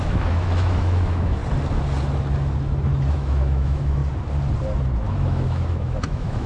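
An inflatable boat's outboard motor running with a steady low drone, with wind buffeting the microphone and the wash of water against the boat.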